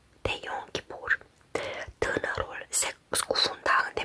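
A woman reading aloud in a hoarse whisper, her voice nearly gone from laryngitis, with short pauses between phrases.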